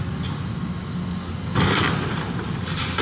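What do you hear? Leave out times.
Caterpillar 324E excavator's diesel engine running steadily as its grapple tears at a wooden building.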